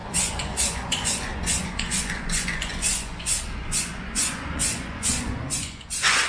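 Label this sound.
spray can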